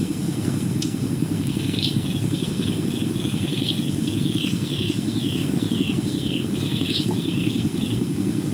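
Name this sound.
animal chirps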